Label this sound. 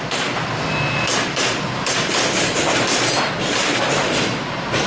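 airsoft pistol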